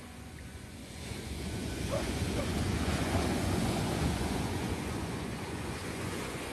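Ocean surf: a wave breaks and washes in, the roar of water swelling about a second in and easing off again toward the end.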